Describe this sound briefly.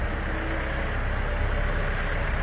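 Small forklift's engine running steadily as it drives along, heard from on board: a continuous low rumble with a wash of mechanical and rolling noise, recorded through a mobile phone's microphone.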